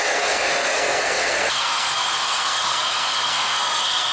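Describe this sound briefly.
Bosch metal chop saw cutting through steel tubing held in its vise: a loud, steady grinding shriek of the blade in the metal.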